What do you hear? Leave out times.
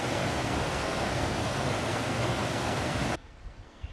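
Water pouring over a small concrete dam into a rocky brook.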